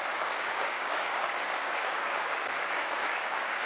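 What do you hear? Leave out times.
A large audience applauding: dense, steady clapping that starts abruptly.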